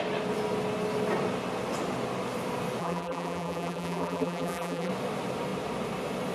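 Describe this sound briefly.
Hydraulic earth drill rig running steadily, its diesel engine and hydraulics making a continuous mechanical drone while the drilling bucket works the bore hole.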